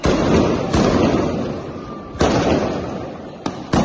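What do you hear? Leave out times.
Aerial fireworks bursting overhead.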